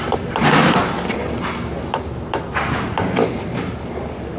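Several sharp, small clicks at irregular intervals, with a brief rustle early on, as wire connectors are handled and pushed into place on the refrigerant identifier of a Robinair AC1234-4 AC machine.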